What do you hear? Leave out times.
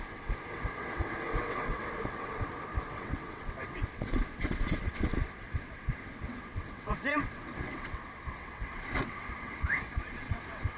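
Bicycle ride noise on a handlebar or body-mounted camera.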